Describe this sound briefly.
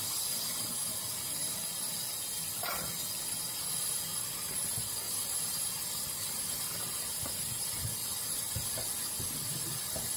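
Dishes being washed by hand in a soapy plastic dishpan in a stainless steel sink, over a steady hiss.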